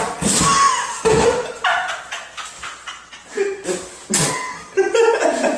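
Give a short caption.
A young man laughing hard in repeated loud bursts of voice.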